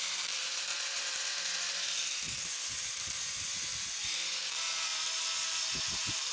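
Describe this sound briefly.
Angle grinder with an abrasive disc grinding steel, a loud steady hiss with a thin high whine.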